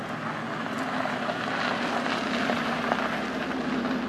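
Aston Martin Vanquish Zagato's V12 running at low revs as the car rolls slowly by, a steady drone that grows a little louder about a second in. Tyres crunch over gravel underneath.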